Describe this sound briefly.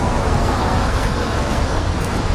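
Ocean surf washing on rocky shore and wind blowing on the microphone, a steady noise heaviest in the low end, without distinct breaks or impacts.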